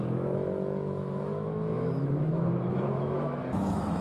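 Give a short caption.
Dakar race trucks, Tatras among them, and a rally pickup driven hard around a track: their diesel engines rev up and drop back over and over through gear changes.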